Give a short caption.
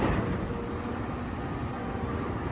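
Caterpillar 992G wheel loader's diesel engine running hard while it tips a loaded bucket of earth into a dump truck.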